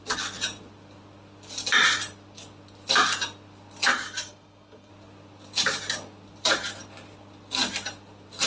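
Kitchen knife slicing green onions on a wooden cutting board: about ten separate cuts, roughly a second apart at first and coming a little faster in the second half, the loudest about one and a half seconds in.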